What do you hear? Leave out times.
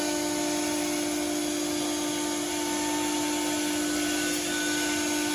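CNC router spindle running at a steady high pitch as it routs grooves in melamine-faced board, with dust-extraction hiss underneath.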